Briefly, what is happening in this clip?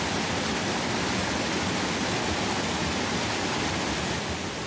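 Mountain valley stream rushing over rocks and small cascades, a steady rush of water.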